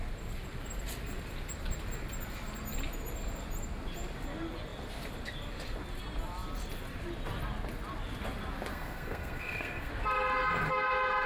Fuxing Road, Shanghai - Walking across the different streets
Walking across the different streets, Walking on the street, Traffic Sound, Binaural recording, Zoom H6+ Soundman OKM II
Xuhui, Shanghai, China, 3 December 2013